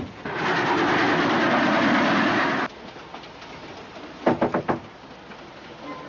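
Train running at speed: a loud rushing, rattling noise for about two seconds that cuts off suddenly, followed by a few sharp knocks.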